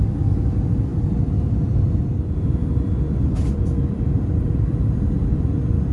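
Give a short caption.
Passenger jet cabin noise: the steady, loud rumble of the engines and airflow heard from inside the plane, with a constant hum.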